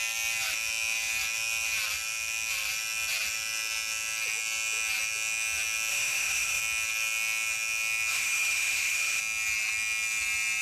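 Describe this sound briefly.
Small cordless electric pet hair trimmer buzzing steadily while trimming the fur between a cat's paw pads, its pitch dipping briefly now and then.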